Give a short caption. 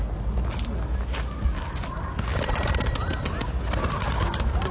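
Domestic pigeons on the ground cooing.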